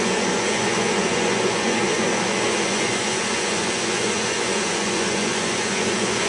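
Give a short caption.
Handheld butane gas torch flame burning with a steady, unbroken rushing hiss.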